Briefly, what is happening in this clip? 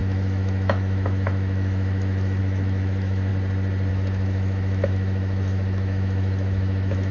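Chickpeas, onion and barberries frying in oil in a pot, with a light sizzle and occasional scrapes and taps of a wooden spoon stirring them. A steady low hum runs underneath and is the loudest sound.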